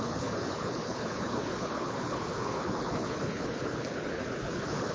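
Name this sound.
weir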